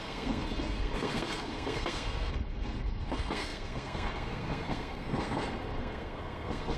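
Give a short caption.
Koki container wagons of a long freight train rolling steadily past, their wheels clicking and knocking over the rail joints in a rapid, continuous clickety-clack.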